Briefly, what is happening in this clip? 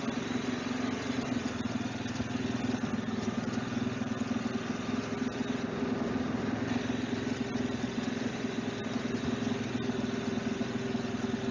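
ATV engine running steadily while being ridden.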